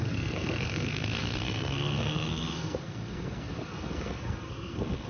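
Auto-rickshaw engine running steadily as the rickshaw drives along, heard from the passenger seat with road noise. A faint high, thin whine sounds through the first half.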